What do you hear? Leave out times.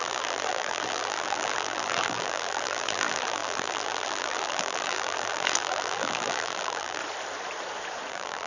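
Shallow creek water running steadily, with a few sharp clicks.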